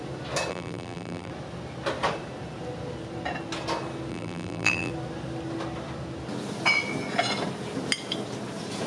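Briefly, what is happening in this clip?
Dishes and utensils clattering: scattered clinks and knocks over a steady low hum.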